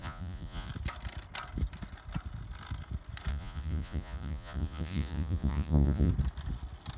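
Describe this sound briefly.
Road bike drivetrain turned by hand: chain running over the rear cassette and derailleur pulleys with irregular clicking and ticking, as a bent chain link catches at the derailleur pulley.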